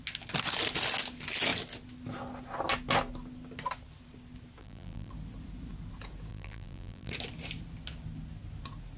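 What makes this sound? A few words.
plastic wrapper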